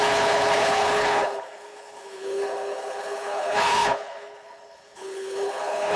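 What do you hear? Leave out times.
Chime steam whistle on a ground stand, fed with steam from a Shay locomotive, sounding a chord of several notes over loud steam hiss.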